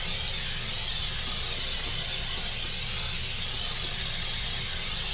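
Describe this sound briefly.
Aerosol hairspray can spraying in one long, steady hiss as it is swept back and forth over a sheet of paper.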